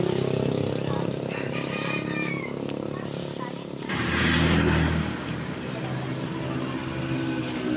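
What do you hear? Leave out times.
Street traffic of small motor vehicles passing, including a motorcycle tricycle's engine.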